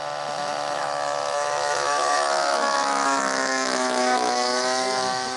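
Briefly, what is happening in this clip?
DLE 35cc single-cylinder two-stroke petrol engine of a radio-controlled Corsair model plane in flight with its propeller.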